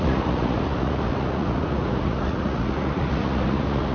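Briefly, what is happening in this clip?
Ocean surf breaking and washing up a sandy beach: a steady rush of noise that swells a little now and then, with wind buffeting the microphone.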